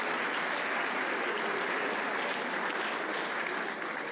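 Audience applauding, easing slightly about three and a half seconds in and then swelling again.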